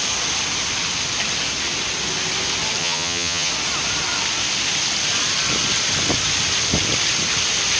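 Small fountain jets splashing steadily into a stone basin, an even rush of falling water.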